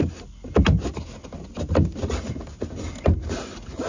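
Plastic rear-deck speaker grille being handled and pressed down into the parcel shelf, with three sharp clicks as its tabs snap in, the last the loudest.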